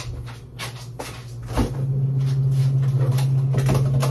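A small refrigerator's door is handled and pulled open, with a few knocks and clicks. About two seconds in, a steady low hum from the fridge sets in and keeps going.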